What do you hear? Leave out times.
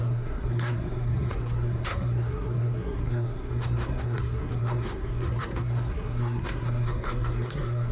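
A small kitchen knife cutting and scraping through pomegranate rind in a run of short, crisp cuts, over a steady low hum.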